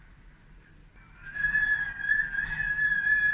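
Storm wind whistling through closed window shutters: a steady high whistle comes in about one and a half seconds in and holds.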